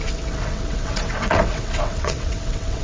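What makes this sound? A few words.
computer keyboard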